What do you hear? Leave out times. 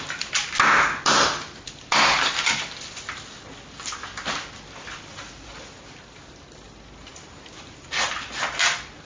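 Hammerstone striking a small flint core held on a stone anvil in bipolar knapping.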